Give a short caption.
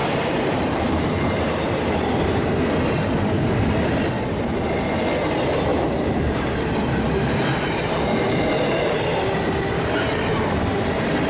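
Double-stack intermodal freight cars rolling past at speed: a steady rumble and rattle of steel wheels on the rails, with faint high wheel squeals now and then.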